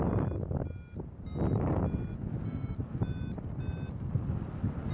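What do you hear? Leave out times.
Paragliding variometer beeping: a quick, uneven run of short beeps that shift in pitch.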